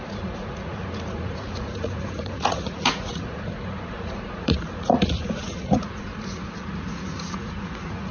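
Several sharp clicks and knocks of hard objects set down on a table top, as metal scissors and a glass jar are put down: two about three seconds in, then a closer cluster about two seconds later, the loudest near the middle. A low steady hum runs underneath.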